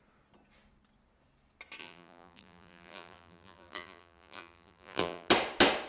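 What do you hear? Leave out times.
Light blows of a small 8-ounce hammer on a brick chisel, chasing lines into a steel helmet ocular.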